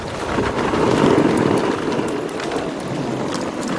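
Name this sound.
dog sled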